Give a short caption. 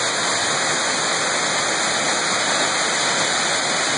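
Mountain stream cascading over boulders: a steady, unchanging rush of falling water.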